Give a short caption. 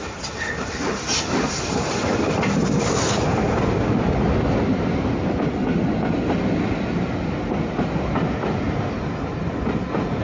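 Caledonian Railway No. 828 steam locomotive and its coaches passing beneath. The sound is loudest as the engine goes under.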